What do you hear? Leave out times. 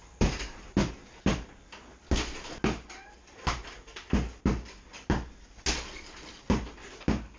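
Heavy punching bag being struck hard, by tomahawk blows and kicks.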